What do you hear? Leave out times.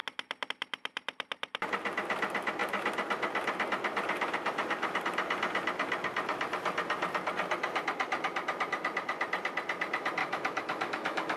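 Hammerhead 8-inch pneumatic impactor hammering in a rapid, even rhythm as it bursts the old PVC sewer pipe.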